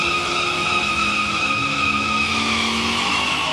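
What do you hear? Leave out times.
Nitrous Fox-body Mustang drag car.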